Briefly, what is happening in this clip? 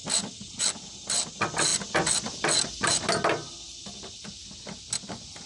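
Socket ratchet wrench clicking in several runs of rapid clicks with pauses between, as the nut on a riding mower's deck pulley is worked off.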